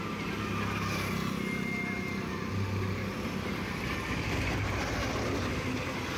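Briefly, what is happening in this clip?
Steady mixed vehicle noise: motorcycle and auto-rickshaw engines passing on the road, along with the rumble of a long passenger train rolling slowly on the elevated track. The traffic swells louder now and then.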